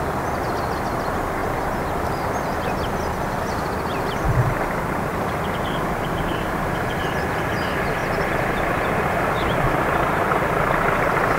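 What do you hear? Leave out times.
Distant pair of Class 20 diesel locomotives with English Electric eight-cylinder engines, working hard on an upgrade: a steady drone that grows louder as they approach.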